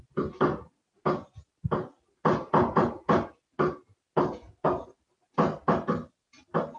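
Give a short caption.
Stylus knocking and tapping on a pen tablet as handwriting goes on.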